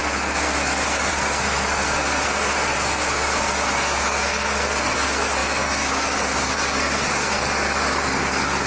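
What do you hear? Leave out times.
Tractor diesel engine running steadily under load while pulling a plough.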